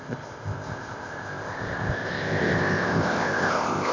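A Heathrow Express Class 332 electric multiple unit approaching and passing at speed. Its wheels on the rails make a rush that grows steadily louder, with a high whine that dips in pitch as the train goes by.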